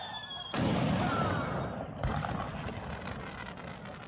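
Aerial fireworks shells bursting right overhead. A loud bang comes about three-quarters of a second in and its echo fades slowly; a sharper single crack follows about a second and a half later.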